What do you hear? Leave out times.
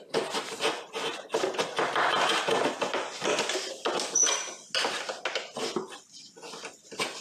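Hand scraper scraping old glue off the wooden stair frame in rapid strokes, in three spells with short pauses between.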